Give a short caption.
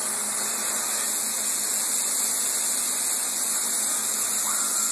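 CNC wood lathe running steadily as it turns a baseball bat: a constant machine hum under a dense hiss of wood being cut.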